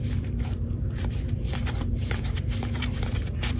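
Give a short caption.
Baseball trading cards being leafed through by hand: faint, irregular soft flicks and slides of card stock against card. A steady low hum sits underneath.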